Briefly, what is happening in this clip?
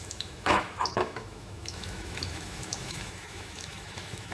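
Chicken pieces deep-frying in hot oil in a wok, a faint steady sizzle, with a metal spoon clinking against the pan now and then as the pieces are turned.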